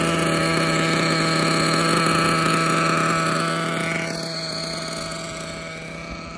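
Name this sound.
nitro engine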